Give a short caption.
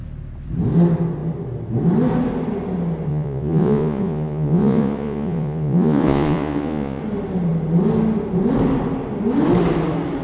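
BMW M2 G87's twin-turbo inline-six through an Akrapovic exhaust.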